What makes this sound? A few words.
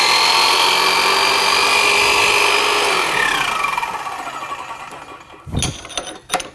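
hydraulic pump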